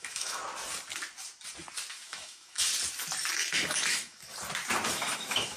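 Crunching footsteps and rustling across a floor strewn with debris, with scattered sharp knocks; the loudest knock comes about three and a half seconds in.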